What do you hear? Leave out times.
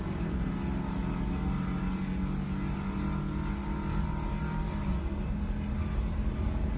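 Vehicle engine and road noise heard from inside a moving car.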